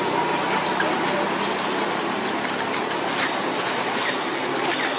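Steady high-pitched insect drone over an even outdoor hiss, with scattered faint clicks.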